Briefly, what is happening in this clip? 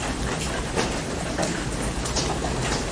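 Heavy rain falling steadily on a tent, with scattered sharp drop hits over an even hiss and a low rumble beneath.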